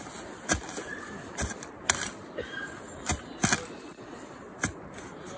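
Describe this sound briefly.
Hoe blade chopping into mossy forest-floor turf, cutting through the moss and roots: about ten sharp, irregular chops and snaps.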